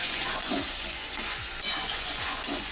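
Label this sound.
stirring in pan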